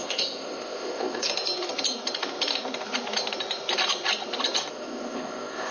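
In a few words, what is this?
handling clicks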